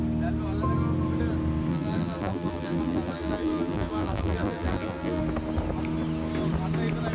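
Outboard motor of a small fibreglass fishing boat running at a steady pitch while under way, an even drone throughout.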